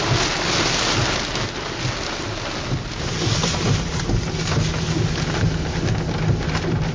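Heavy rain beating on a car's roof and windshield, heard from inside the car, with scattered drops ticking on the glass. A steady low hum joins about three seconds in.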